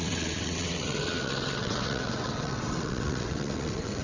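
Walk-behind lawn mower's engine running steadily as it mows the lawn and picks up fallen leaves and twigs.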